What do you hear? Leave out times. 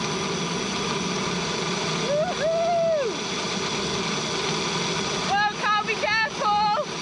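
Steady wind and tyre noise from a road bike coasting downhill, with a few short voice calls and snatches of speech over it.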